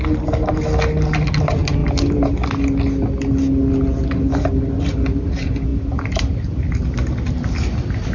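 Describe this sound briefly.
Cat licking a lickable paste treat from a small bowl: quick, irregular wet tongue clicks.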